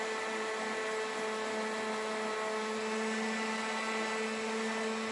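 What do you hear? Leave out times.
Ryobi random-orbit palm sander running steadily on a steel double-bit axe head, sanding the blue paint off. A constant motor hum that holds one pitch throughout.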